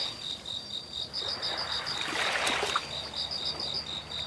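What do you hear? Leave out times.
Night-time nature ambience: a chorus of frogs and crickets keeps up a rapid, pulsing high-pitched chirping throughout.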